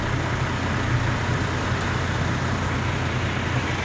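Truck engine idling steadily, heard from inside the cab as a low, even hum under a constant rush of noise.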